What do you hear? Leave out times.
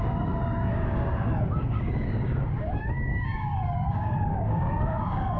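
Big Thunder Mountain Railroad mine-train roller coaster running along its track with a steady heavy rumble.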